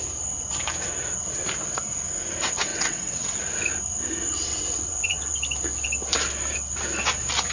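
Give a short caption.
Steady high-pitched chorus of night insects such as crickets.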